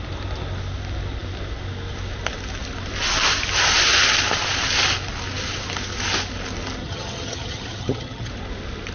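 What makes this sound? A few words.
leaves rustling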